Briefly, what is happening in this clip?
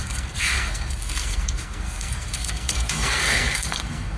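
Handling noise from an HP LaserJet CP1025 laser-printer fuser unit being turned over in the hands: light clicks and scrapes of its plastic and metal parts.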